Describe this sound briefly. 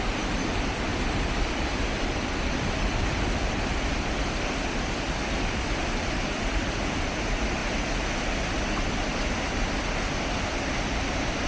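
Hogenakkal Falls on the Kaveri River: a steady, heavy rush of water pouring over the rock cascades and churning through the gorge, with a deep low rumble underneath.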